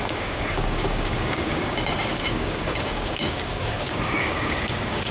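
Fingers pulling apart and spreading slices of cooked steak on a porcelain plate: faint soft, wet handling sounds and light clicks, with one sharper tap about three seconds in.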